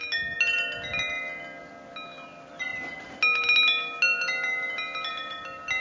Garden chimes
Early March in South Yorkshire, close to the Moors of the Pennines. You may hear some of the wind noise as well as some of the garden birds in the background.
breeze, chimes, field-recording, rural-garden, sparrows